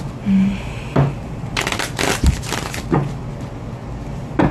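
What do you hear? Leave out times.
A tarot deck being shuffled by hand.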